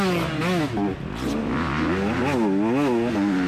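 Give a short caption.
Several 125cc motocross bikes racing, their engines revving hard and dropping back over and over as the riders work the throttle and shift through the track.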